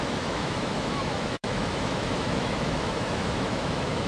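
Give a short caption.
Steady rushing noise of ocean surf breaking on the beach, broken by three brief dropouts where the footage is cut.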